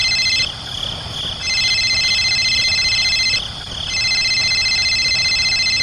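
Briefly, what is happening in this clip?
Insects chirping: a steady high-pitched chorus.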